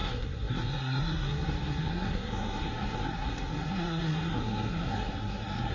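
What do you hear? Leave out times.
Motorcycle engine running at riding speed, with strong wind rumble on the microphone.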